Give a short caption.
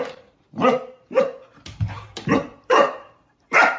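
Golden retriever puppy barking at its own reflection in a mirror: a long string of short barks, irregularly spaced and bunched in quick runs.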